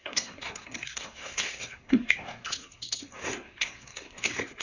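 Close-miked eating sounds: irregular chewing and mouth smacking on rice and preserved mustard greens, with small clicks of chopsticks against bowls.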